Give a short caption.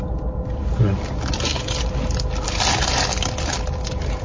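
Clear plastic pastry bags crinkling and people chewing, over a steady low hum inside a car cabin.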